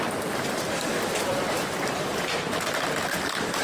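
Outdoor city street ambience, a steady background hum and murmur, with a quick run of sharp clicks and knocks from about two and a half seconds in.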